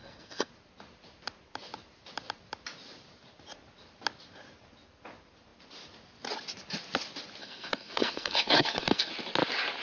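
Scratchy rustling and sharp clicks of the phone rubbing against a white long-haired dog's fur, right at the microphone: sparse at first, then a dense run of loud clicks and scraping from about six seconds in.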